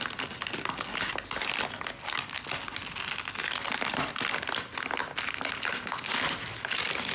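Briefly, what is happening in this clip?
Brown paper mailer envelope crinkling and tearing as it is ripped open by hand, in irregular rustles and crackles.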